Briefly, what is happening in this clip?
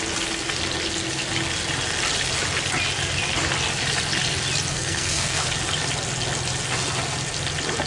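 Pieces of koi (climbing perch) sizzling steadily as they fry in hot oil in a pan, with light scrapes of a metal spatula turning them. The fish are lightly fried and nearly done.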